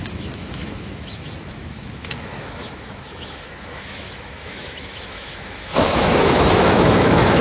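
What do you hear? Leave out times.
Small waves breaking and washing up the sand, in two surges.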